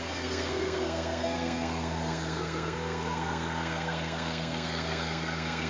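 Kubota DC-105X rice combine harvester running steadily while it cuts and threshes rice, a constant engine note with a steady low hum.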